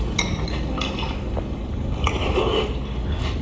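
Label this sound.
spoon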